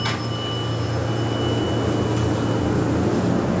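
Elevator cab ventilation fan running with a steady low hum and a faint thin whine over it, and one brief click just after the start.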